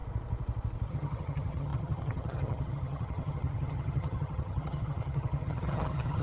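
Single-cylinder motorcycle engines idling steadily at a standstill, the Bajaj Pulsar N160's own engine beside a second bike, an even rapid low pulsing.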